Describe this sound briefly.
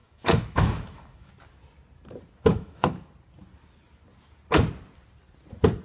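Nissan Murano Z51 front door worked by its outside handle.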